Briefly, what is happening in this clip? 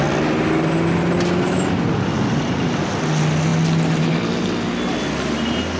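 Busy street traffic, with engines running and vehicles passing steadily.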